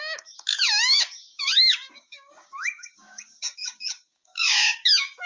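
Indian ringneck parakeet calling: a run of high squeaky chirps and arching whistled notes, with one harsher screech just before the last few chirps.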